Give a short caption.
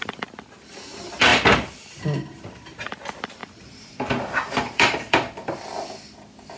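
Hard plastic display-stand parts knocking and clicking as they are fitted together.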